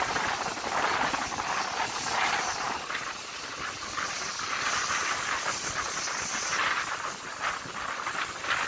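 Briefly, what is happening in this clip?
Steam-hauled train running along the line, heard from an open carriage window: a steady hiss of rushing air and rolling wheels with irregular rattles.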